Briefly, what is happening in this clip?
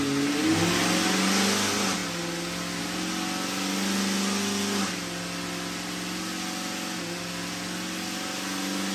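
Supercharged V8 of a ProCharger D1X-boosted Pontiac G8 GT running on a chassis dyno under load.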